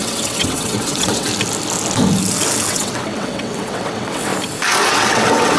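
Water running from a kitchen tap, with a few clicks and knocks, louder from about four and a half seconds in.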